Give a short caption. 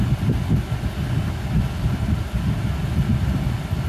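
Domestic cat purring: a loud, low, fluttering rumble.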